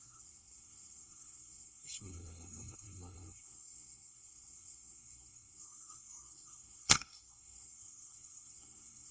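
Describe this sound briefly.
A steady high-pitched drone of forest insects.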